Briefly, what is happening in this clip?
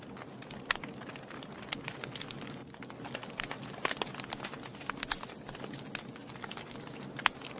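Wood log fire crackling: irregular sharp snaps and pops over a steady low rush.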